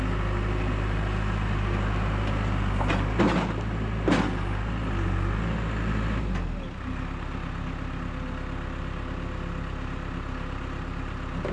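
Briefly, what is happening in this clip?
Three-cylinder Yanmar diesel engine of a C25R crawler dumper running steadily.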